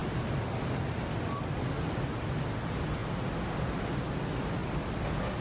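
Rhine Falls waterfall rushing close by: a loud, steady, even noise of falling and churning water.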